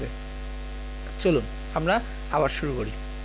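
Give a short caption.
Steady low electrical mains hum running under the recording, broken by a few short voice sounds.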